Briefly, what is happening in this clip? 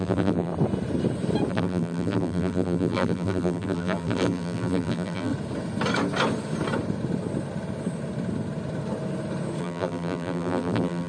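Kobelco SK200 excavator's diesel engine working, swelling and easing with the hydraulic load as the bucket digs and swings. Scattered knocks and rattles of sand and gravel against the steel bucket and dump-truck bed.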